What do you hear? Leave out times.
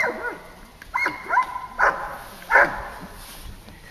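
A German Shepherd grips a helper's padded bite sleeve in protection work. Over the struggle come loud, short pitched shouts.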